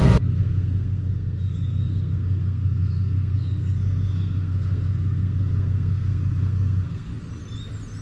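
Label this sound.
car engine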